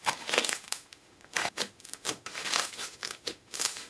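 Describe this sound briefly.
Hands kneading, squeezing and pressing a thick slime mixed with crushed makeup and glitter.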